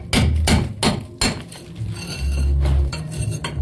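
A hammer striking a steel chisel, which cuts a groove along a mortar joint in a brick wall for concealed wiring: five sharp clinking blows, about three a second, then a pause of about two seconds before the next blow near the end.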